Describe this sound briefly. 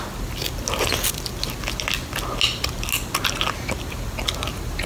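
A mouthful of three pieces of bubblegum being chewed open-mouthed: faint wet smacks and clicks that come in irregular clusters.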